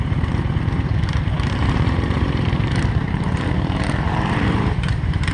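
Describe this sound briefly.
Motorcycle engines running at low speed, a loud, steady low rumble, as a group of bikes rides off slowly together.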